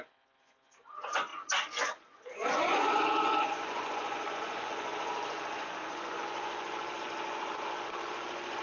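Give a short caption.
Tajima multi-needle embroidery machine stitching at a steady pace.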